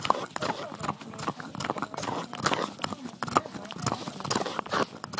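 A pug gnawing and chewing on a large bone: irregular clicks, knocks and scrapes of teeth on bone.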